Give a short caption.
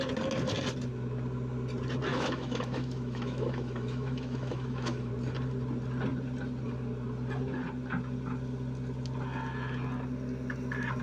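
JCB 3DX backhoe loader's diesel engine running steadily.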